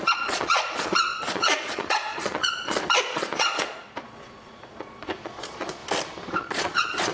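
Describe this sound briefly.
Hand socket ratchet clicking as a 10 mm bolt is unscrewed.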